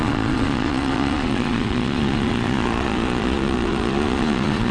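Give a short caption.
Brixton Cromwell 125's single-cylinder engine running under way, holding a mostly steady pitch with small rises and dips.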